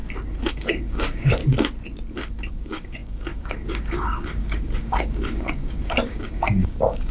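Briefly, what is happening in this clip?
Close-miked biting and chewing of crisp stuffed pastry: a dense run of sharp, crackling crunches and mouth sounds that goes on throughout.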